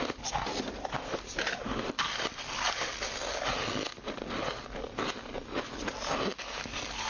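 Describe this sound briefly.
Close-miked chewing of a mouthful of freezer frost: dense, continuous crunching and crackling as the frost is bitten and chewed.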